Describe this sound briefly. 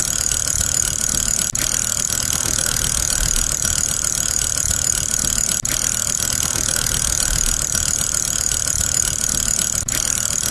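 Steady whirring of a spinning fidget spinner's ball bearing.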